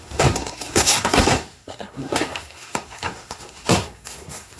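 A husky and a malamute tearing and chewing a cardboard box: irregular ripping and crunching of cardboard, busiest in the first second and a half, with one sharp snap about four seconds in.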